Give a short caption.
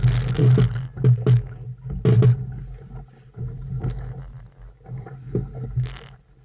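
Wind buffeting the microphone of a boat-mounted action camera on a small sailing dinghy, with water rushing and splashing along the hull.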